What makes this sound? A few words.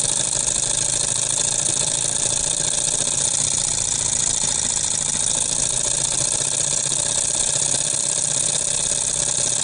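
Stirling engine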